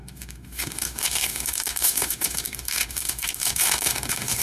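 Foil wrapper of a Topps baseball card pack being torn open and crinkled by hand, a dense crackling that starts about half a second in.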